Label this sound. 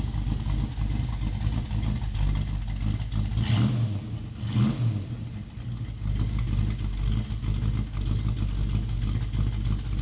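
car engine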